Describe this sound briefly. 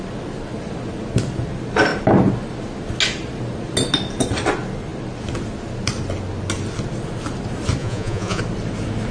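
Metal spoon clinking and scraping in a plastic jar while cut red chillies and dry spice mix are stirred.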